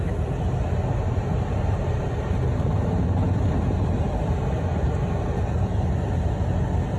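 Steady low rumble of a moving vehicle's engine and road noise, heard inside the cab.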